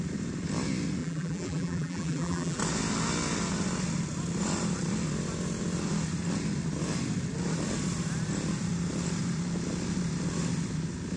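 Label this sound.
motorcycle engine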